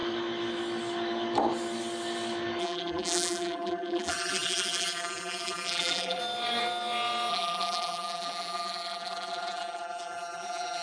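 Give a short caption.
Steady hum of a workshop dust extractor running.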